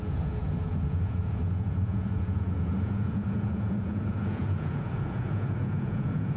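A GT10NC-DU tram running through the tunnel, heard from inside the car: a steady low rumble of wheels on rail and traction motors.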